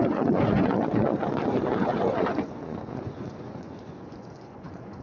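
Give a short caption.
Wind buffeting the phone's microphone in long, loud gusts from riding through traffic, over the steady noise of the moving vehicle and road.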